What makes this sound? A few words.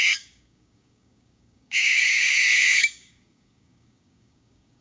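owl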